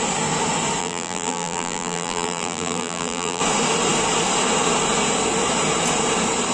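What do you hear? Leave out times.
Handheld gas torch on a fuel canister, its flame hissing steadily as it heats a copper pipe joint to red heat for brazing.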